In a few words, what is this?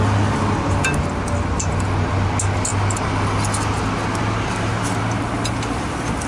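vehicle engine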